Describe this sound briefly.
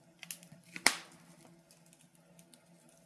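Wood fire crackling in a stove.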